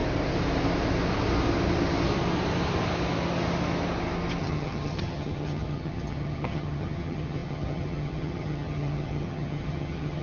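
2015 Dodge Dart's 2.4-litre four-cylinder engine idling steadily, with a few light clicks about halfway through.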